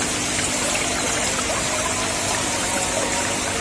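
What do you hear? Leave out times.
Steady trickling, splashing water in a paludarium, with a faint steady hum underneath.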